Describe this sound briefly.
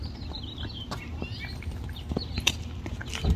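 Birds chirping faintly over outdoor background noise, with a few short, irregular thumps.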